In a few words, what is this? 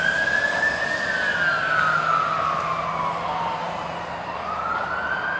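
siren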